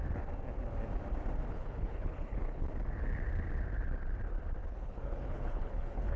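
Motorcycle on the move: a steady, loud rush of wind buffeting the microphone over the running engine and road noise.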